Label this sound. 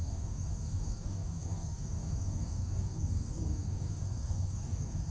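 insects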